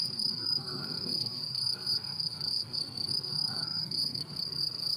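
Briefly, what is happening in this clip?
Cricket stridulating in a continuous high-pitched pulsing trill.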